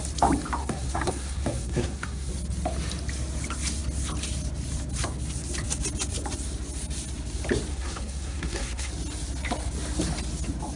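Sponge rubbing and scrubbing over the fibreglass hull of a yacht in short, uneven strokes, cleaning off staining. A steady low hum runs underneath.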